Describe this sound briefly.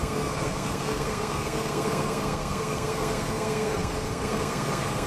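Industrial machinery running steadily: a constant hum with several steady tones.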